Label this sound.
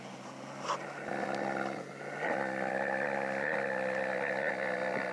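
dog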